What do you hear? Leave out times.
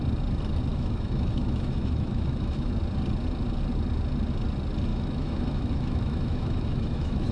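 Flight-deck noise of a Boeing 737-800 during its landing rollout: a steady, even low rumble from the airliner rolling along the runway.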